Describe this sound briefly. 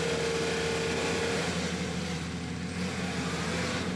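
Nissan Patrol 4x4's engine working hard as the truck crawls through deep mud ruts.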